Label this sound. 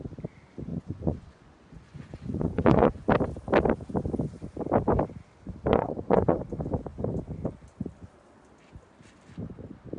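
ceiling fan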